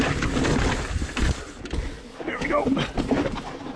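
Commencal Meta HT hardtail mountain bike rolling fast down a rocky, rooty trail: a continuous low rumble of tyres on rock with many sharp knocks and rattles from the frame and drivetrain as it hits rocks and roots.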